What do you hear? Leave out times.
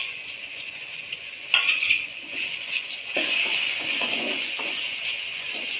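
Chopped onions and tomatoes sizzling in hot oil in a metal pot, stirred with a steel ladle that scrapes and knocks against the pot now and then.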